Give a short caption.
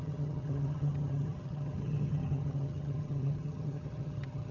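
Jet engines of a Boeing 737-500 (CFM56 turbofans) running as the airliner rolls along the runway.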